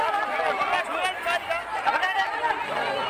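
A crowd of men shouting and talking over one another, many raised voices at once in an agitated street scuffle.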